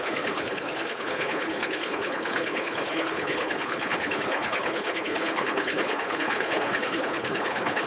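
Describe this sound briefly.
Drill press motor running steadily with its bit drilling into steel, a continuous mechanical whine that holds a few steady pitches.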